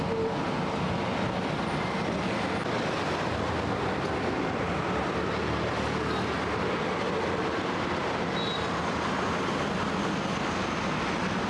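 Steady, loud road traffic noise, with the engines of passing cars and motor scooters running together into one continuous rumble.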